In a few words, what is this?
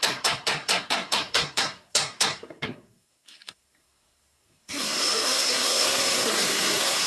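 hammer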